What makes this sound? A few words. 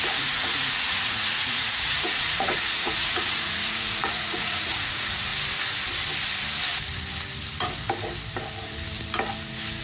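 frying pan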